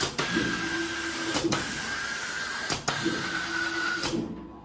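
CNC hot-melt glue spray machine spraying: a loud steady air hiss from the spray head with a motor whine as the gantry moves. It breaks off briefly three times and stops shortly before the end.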